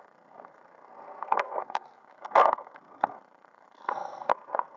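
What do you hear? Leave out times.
Irregular scrapes and knocks of handling close to the microphone as the fly rod's cork grip, reel and a jacket sleeve rub against the camera, over a faint steady hiss.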